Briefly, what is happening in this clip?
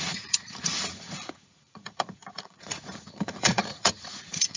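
Needle-nose pliers clicking and clinking against the metal hinge pin and coil springs of a BMW E92 M3 rear armrest as the pin is worked out. It is a string of irregular sharp metallic clicks.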